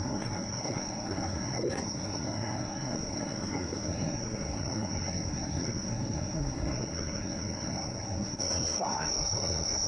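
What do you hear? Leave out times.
Insects trilling.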